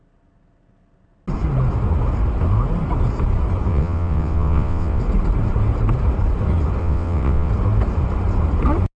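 Car driving on a snowy road, heard through a dashcam inside the cabin: a steady low rumble of road and engine with a few light clicks. It starts suddenly about a second in and cuts off sharply near the end.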